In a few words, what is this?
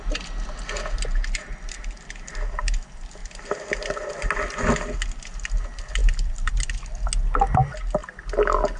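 water splashing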